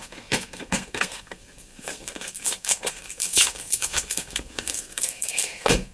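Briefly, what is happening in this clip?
Clear plastic security seal being picked at and peeled off a cardboard retail box: irregular plastic crinkles and clicks.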